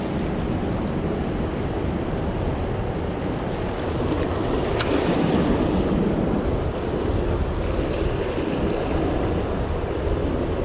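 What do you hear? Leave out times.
Waves washing against jetty rocks, with wind buffeting the microphone.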